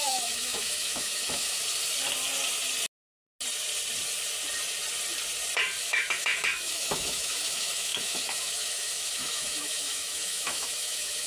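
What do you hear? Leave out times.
Chopped tomatoes sizzling as they fry in a metal pot, with a steady hiss throughout.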